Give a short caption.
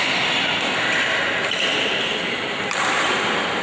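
Badminton rackets striking a shuttlecock during a rally in an indoor hall.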